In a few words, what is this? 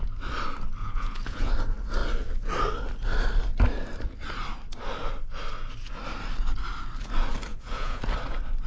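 breathing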